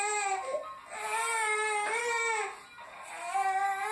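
A fussy baby crying in three long, drawn-out wails with short breaks between them, the middle one the longest.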